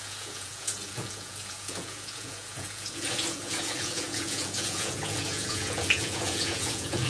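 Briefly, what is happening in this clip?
Breaded chicken breast sizzling in hot oil in a frying pan: a steady hiss with scattered small crackles.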